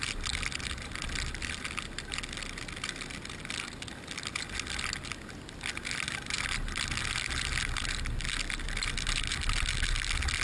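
Wind rumbling on an outdoor camera microphone, with dense, irregular crackling ticks over it. Both grow louder from about six and a half seconds in.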